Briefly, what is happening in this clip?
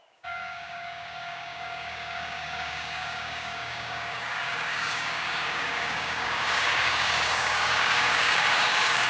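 A two-car diesel railcar of the Hitachinaka Kaihin Railway running past along the line: a low engine hum and rumble of wheels on rails.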